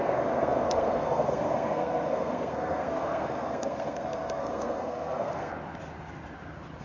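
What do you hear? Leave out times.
Large helicopter running on the ground, its main rotor beating fast and steady.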